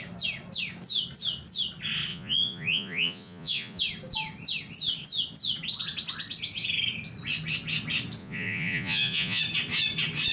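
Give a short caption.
Long-tailed shrike (cendet) singing.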